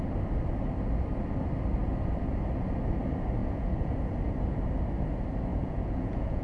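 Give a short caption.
Steady cabin noise inside an Airbus A321 airliner descending on approach.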